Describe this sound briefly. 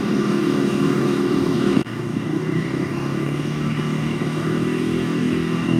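Dirt bike engine running under way, its pitch repeatedly rising as it accelerates and dropping at each shift.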